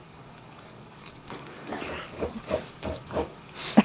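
Miniature schnauzer whining in a run of short whimpers, starting about two seconds in and growing louder toward the end, begging for attention or play.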